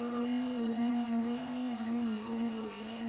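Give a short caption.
Electric mixer grinder running at a steady pitch while blending mango pieces into puree.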